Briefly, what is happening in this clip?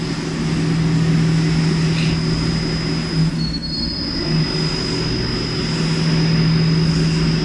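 A CNC milling machine's 1.5 kW high-speed spindle is cutting a metal block under coolant spray: a steady high whine over a low hum and rough cutting noise.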